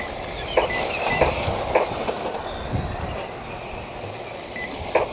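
Radio-controlled race cars running on a dirt oval, with a few sharp knocks scattered through.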